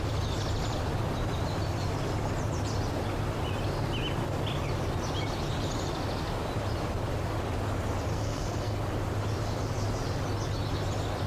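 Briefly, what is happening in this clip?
Steady rushing of a river, with a low steady rumble underneath and songbirds chirping and singing on and off.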